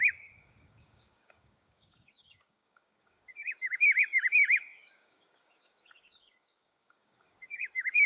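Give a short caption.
Rufous-browed peppershrike (pitiguari) singing.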